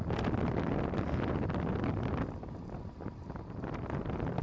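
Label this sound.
wind noise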